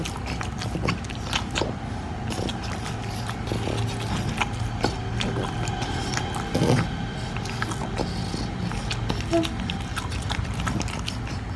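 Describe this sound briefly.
French bulldog chewing banana from a hand, close up: an irregular run of soft mouth clicks and lip smacks, with a few louder smacks.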